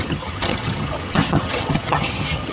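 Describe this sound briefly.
Knocks, thuds and rattles of an old camper's entry door being worked loose from its frame and taken off.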